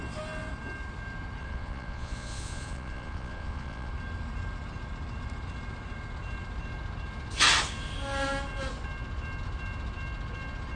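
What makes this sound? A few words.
train horn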